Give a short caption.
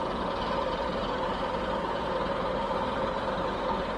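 Steady diesel engine drone from a harbour tug working against a ship's hull, a constant hum over a low rumble.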